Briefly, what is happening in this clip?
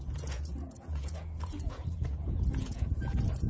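A dog whimpering and yipping, with many sharp clicks and knocks throughout over a low steady hum.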